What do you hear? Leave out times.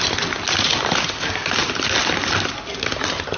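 Clear plastic bag crinkling and rustling as a hand rummages in it for crackers.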